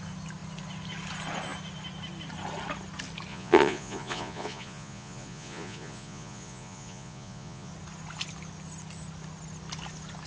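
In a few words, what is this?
water splashing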